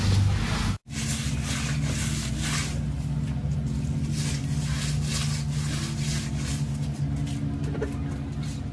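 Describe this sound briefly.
Hands smearing a wet cow-dung and water paste across a mud floor: repeated, uneven rubbing and scraping strokes.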